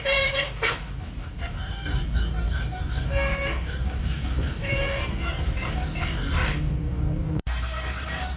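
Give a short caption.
Multi-trumpet 'basuri' telolet bus horn played as a quick tune of short, changing notes from a piano-style keypad, heard from inside the car over low engine and road rumble.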